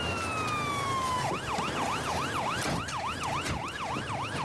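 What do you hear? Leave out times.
Emergency vehicle siren.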